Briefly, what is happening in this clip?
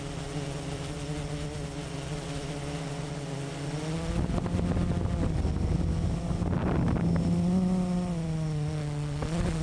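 Blade 350 QX quadcopter's electric motors and propellers buzzing, heard from the camera on board, the pitch rising and falling again and again as the throttle changes.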